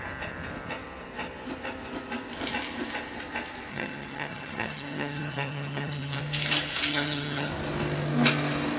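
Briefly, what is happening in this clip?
A rhythmic mechanical clatter of quick, regular clicks.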